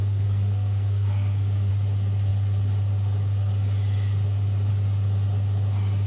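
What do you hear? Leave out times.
Cooker hood extractor fan running with a steady low hum.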